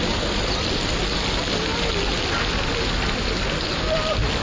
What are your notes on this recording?
art fountain with moving objects by swiss machine artist jean tinguely, international soundmap : social ambiences/ listen to the people in & outdoor topographic field recordings